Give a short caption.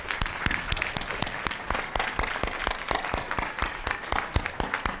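Audience applauding after a talk.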